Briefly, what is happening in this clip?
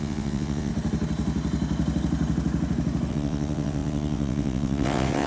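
2018 Suzuki DR650's air-cooled single-cylinder four-stroke engine idling steadily on a stand.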